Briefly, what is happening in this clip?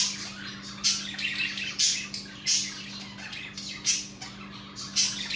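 Budgerigars chattering.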